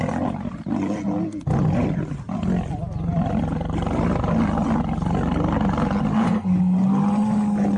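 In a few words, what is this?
big cat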